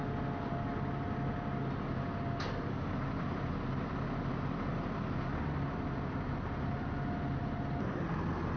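Valtra tractor's diesel engine running as the tractor drives across the yard with a mounted seed drill and power harrow. It grows a little louder near the end as the tractor comes close.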